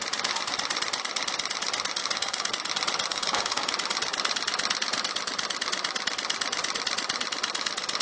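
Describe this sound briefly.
Homemade beverage-can Stirling engine running over a flame.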